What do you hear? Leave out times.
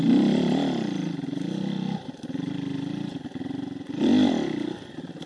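Dirt bike engine on an off-road ride. It comes in faintly.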